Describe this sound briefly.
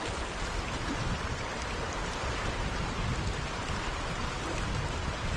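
Fast, shallow river rapids rushing over rocks: a steady dense roar of water, with wind buffeting the microphone.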